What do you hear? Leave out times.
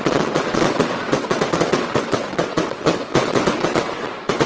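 Aerial fireworks bursting in a rapid barrage, the closing volley of a fireworks display.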